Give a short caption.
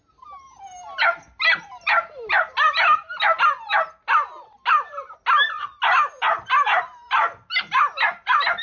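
A litter of Labrador retriever puppies barking together in rapid, high-pitched yaps, with a couple of brief lulls.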